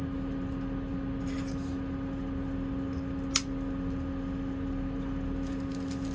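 Class 158 diesel multiple unit heard from inside the passenger saloon, running at a steady speed: a steady drone and hum from the underfloor diesel engine and transmission over the low rumble of the wheels on the rails, with a single sharp click about three and a half seconds in.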